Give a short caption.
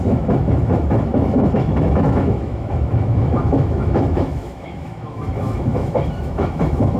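Kintetsu 6020 series electric train running, heard from inside the passenger car.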